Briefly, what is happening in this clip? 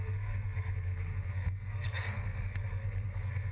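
An engine running steadily with a constant low drone and no change in speed.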